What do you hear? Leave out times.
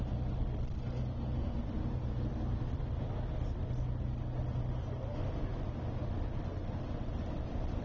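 Airport bus engine and tyre noise heard from inside the cabin while driving through a road tunnel.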